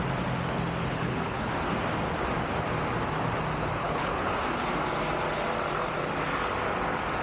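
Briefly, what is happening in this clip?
Steady city road traffic: cars and other motor vehicles running along a multi-lane avenue, a continuous noise of engines and tyres.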